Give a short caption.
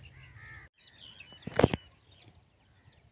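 Many small birds chirping, with short calls overlapping one another.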